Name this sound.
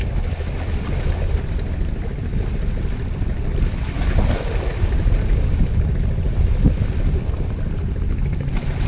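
ocean waves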